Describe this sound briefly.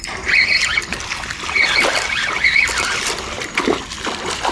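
Water sloshing and trickling against a small canoe-style boat, with scattered small knocks and clicks.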